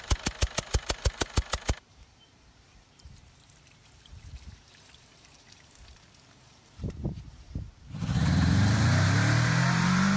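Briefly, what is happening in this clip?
A run of vehicle sounds.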